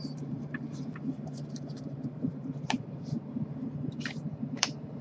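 Baseball trading cards handled and sorted by hand: faint scrapes and light ticks of cards slid and set down on stacks on a wooden tabletop, over a steady low hum.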